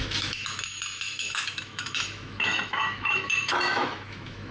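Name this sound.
glassware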